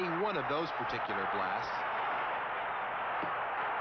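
A man talking briefly for the first two seconds over a steady background noise, which carries on alone after the talking stops.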